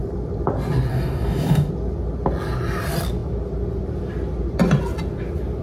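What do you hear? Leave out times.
Short rasping scrapes and sharp taps of a kitchen utensil, several times, as cut potatoes are pushed into a pan of hot frying oil.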